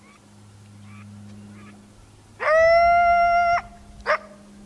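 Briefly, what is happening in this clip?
Coyote vocalizing: a few faint yips.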